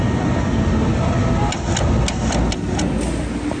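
Steady low background din of a large store's food court, with a quick run of five or six sharp clicks a little before the middle, about four a second.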